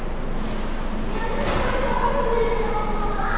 Sports hall setting up for lunch
UK, 8 March 2011, ~11:00